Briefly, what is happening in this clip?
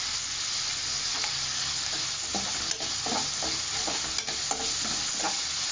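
Chopped onions and curry leaves sizzling in hot oil in a non-stick kadai, sautéing toward golden brown, while a steel spoon stirs them and scrapes the pan.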